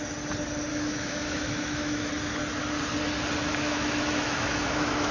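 Peugeot 308 moving slowly over a rough, steep dirt track: a steady hum holding one pitch over uneven rumbling road noise, slowly getting a little louder.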